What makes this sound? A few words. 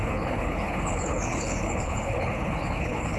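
bird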